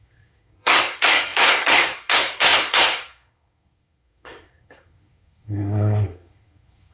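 Small hammer tapping on the steel frame of a floor jack, seven quick strikes over about two seconds, each ringing briefly, knocking the reassembled parts into line so the bolts will go in. A short grunt or word from a man follows a few seconds later.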